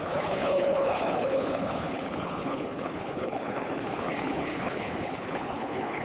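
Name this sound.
road traffic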